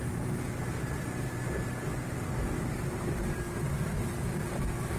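A motorboat's engine running steadily under way: a continuous low rumble.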